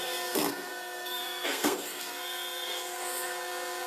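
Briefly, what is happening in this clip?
Makita cordless drill driving screws through caster mounting plates into wood. Knocks and clicks of the casters and screws being handled come first.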